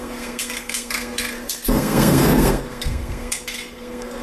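A few sharp clicks, then wet spray paint on a canvas catching fire with a sudden whoosh about two seconds in, the flames flickering after it. A sharp knock near the end.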